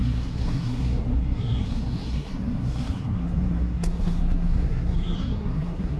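A steady low engine drone runs throughout, with a few short high chirps over it.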